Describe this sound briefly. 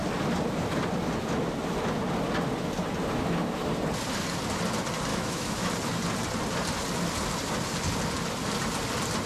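Tractor engine running steadily beside a chain elevator carrying ear corn, the ears rattling and tumbling along it in a dense, continuous clatter.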